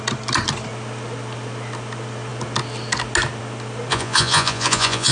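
Irregular light taps and clicks of fingers tapping, a few scattered at first, then coming in quick clusters in the second half, over a steady low hum.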